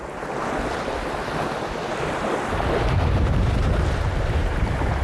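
Small waves washing up onto a sandy beach, with wind rumbling on the microphone from about halfway in.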